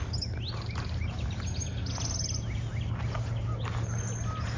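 Wild birds calling in open scrub: short high whistled notes and a high rapid trill that recurs every few seconds, with a few quick falling notes about a second in, over a faint steady low rumble.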